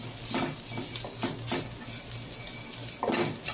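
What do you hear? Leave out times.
Wooden spatula scraping and knocking against a nonstick pan in quick, irregular strokes while stir-roasting dried jute mallow (molokhia) leaves, with a light sizzle underneath.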